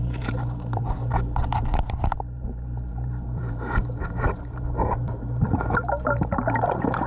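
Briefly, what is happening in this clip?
Underwater sound of a scuba diver working on a boat's hull.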